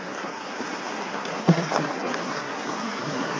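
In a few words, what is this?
squirrel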